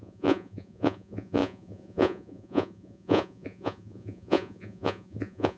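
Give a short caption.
Close-up chewing of a damp piece of Peschanka edible chalk.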